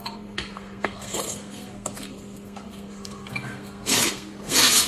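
Noodles being slurped with chopsticks: two loud slurps near the end, a short one and then a longer one, after a few soft clicks and small mouth sounds.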